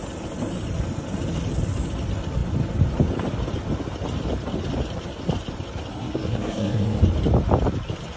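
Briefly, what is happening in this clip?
Wind buffeting the microphone over the low rumble of an open-sided cart driving along a rough gravel track, with irregular knocks and rattles as it goes over bumps.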